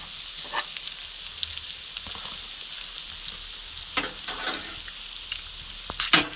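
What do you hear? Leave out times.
Fried eggs and meat patties sizzling in oil in a frying pan on a woodstove top, a steady hiss.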